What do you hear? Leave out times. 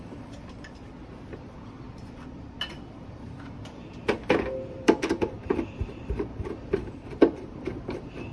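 Screwdriver clicking and scraping as screws are driven into a mixer grinder's plastic base, along with knocks from handling the base.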